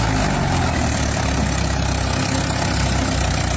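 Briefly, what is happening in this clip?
Mahindra 475 DI tractor's four-cylinder diesel engine working hard under heavy load as it tries to haul a stuck, fully loaded trolley.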